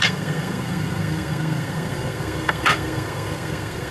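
Small metal parts being set down on a wooden tabletop: a quick double click just after the start and one sharp, louder click about three seconds in, over a faint steady low hum.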